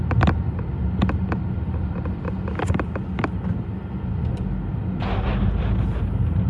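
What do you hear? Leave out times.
Steady low rumble heard from inside a car stopped at a railroad crossing, with scattered clicks and knocks throughout.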